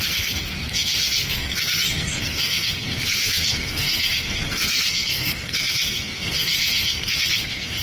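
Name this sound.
insects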